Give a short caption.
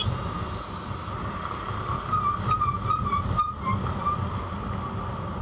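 Steady rumble of engine, wind and road noise from a vehicle travelling along a road.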